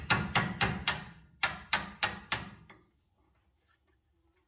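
Rapid sharp metal-on-metal knocks, about four a second: six, a short pause, then four more, as the clamps on a tie rod adjusting sleeve are knocked loose and out of the way.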